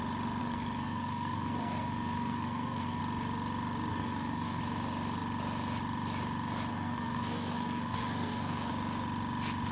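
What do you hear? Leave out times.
Air compressor running with a steady hum.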